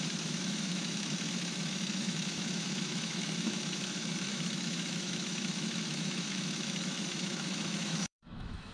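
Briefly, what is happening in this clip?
2012 Kia Rio's GDI four-cylinder engine idling steadily while its cooling system is bled of air, the upper radiator hose being squeezed to work out the bubbles.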